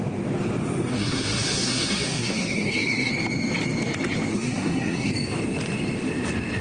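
Small amusement-park ride train running on its narrow track, heard from on board: a loud, steady rumble of wheels on the rails, with a high wheel squeal on the curve from about one and a half seconds in.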